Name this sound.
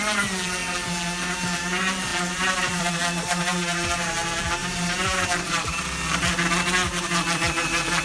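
orbital sander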